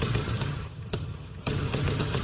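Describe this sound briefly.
Balls bouncing on a hard court, a rapid, irregular run of sharp thuds.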